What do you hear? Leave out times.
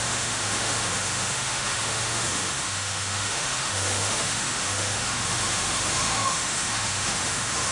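Small farm tractor's engine running at low revs while its front loader lifts and carries a pallet of firewood, with a few sharp knocks along the way.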